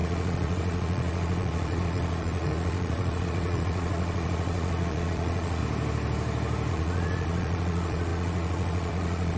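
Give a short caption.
Hydraulic car baler's power unit running steadily, a constant machine hum with low droning tones, while its grab crane lowers a car body into the press box.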